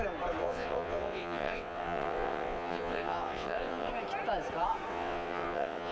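A man's voice talking at a lower level, with a faint hubbub behind it. This is the old fight broadcast's own commentary and arena sound playing under the video.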